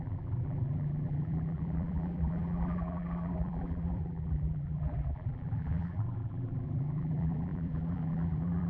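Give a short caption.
1992 Chevrolet Corvette's V8 engine driven hard through an autocross course, its note climbing and dropping again and again as the driver accelerates and lifts between cones.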